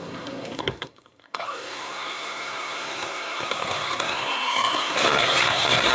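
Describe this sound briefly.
Philips electric hand mixer beating butter-and-egg cake batter.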